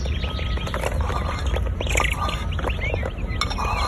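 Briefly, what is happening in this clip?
Young northern bobwhite quail calling with short chirps and peeps as they feed, with a few sharp clicks scattered through.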